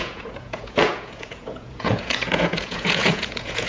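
Cardboard advent calendar door being pushed open with two sharp snaps, then a small plastic bag crinkling and rustling as it is pulled out of the compartment.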